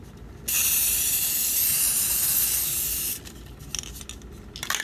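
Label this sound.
spray paint can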